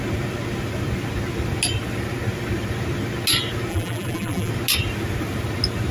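Sharp clicks of a plastic microphone shock mount knocking against its boom-arm bracket while being fitted: three clear clicks about a second and a half apart, the middle one loudest, then a faint fourth near the end.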